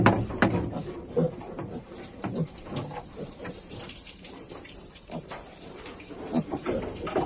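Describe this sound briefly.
Yorkshire piglets grunting in short, scattered calls as they root about.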